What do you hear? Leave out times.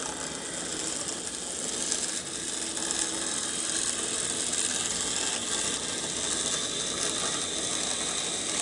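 HO-scale brass model of a German 4-6-2 steam locomotive running on track.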